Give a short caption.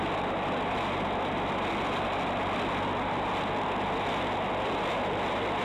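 Massey Ferguson 178 tractor's diesel engine running steadily under working load, heard close up from the tractor, mixed with the running of a trailed corn picker as it strips ears from the stalks and elevates them into its bin.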